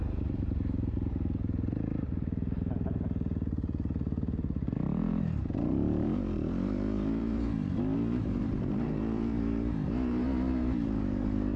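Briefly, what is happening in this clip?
2017 Yamaha YZ250FX dirt bike's 250cc four-stroke single-cylinder engine running while riding the trail, its pitch rising and falling as the throttle opens and closes.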